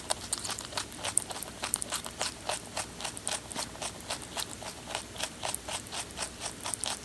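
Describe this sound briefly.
Holland Lop rabbit chewing cabbage.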